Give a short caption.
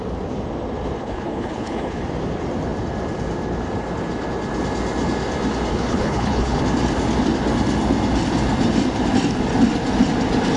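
ChME3 shunting diesel locomotive running along the track, its six-cylinder diesel engine running steadily while its wheels click over the rail joints.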